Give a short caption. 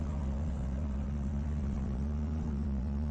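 A Ford truck's diesel engine heard from inside the cab while driving, pulling steadily.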